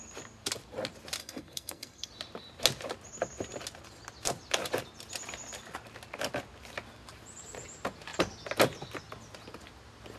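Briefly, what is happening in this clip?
Irregular clicks and knocks of a vinyl shake siding panel being handled and pressed into place against the wall, with a few sharper knocks, over faint bird chirps.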